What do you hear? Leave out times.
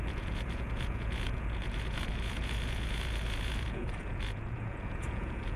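Inside the cab of a semi-truck cruising down a highway: a steady engine drone with tyre and road noise.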